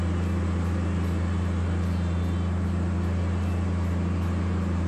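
Tigercat 718E wheeled feller buncher's diesel engine running steadily with a low, even drone, heard from inside the cab, over the hiss of its front tires churning through deep floodwater.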